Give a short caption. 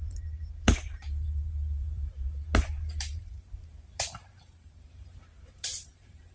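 Close handling noise: scattered sharp clicks and crackly rustles.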